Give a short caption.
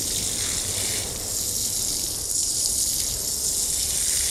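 Water pouring and spattering steadily onto freshly sown vegetable beds, watering the seeds in.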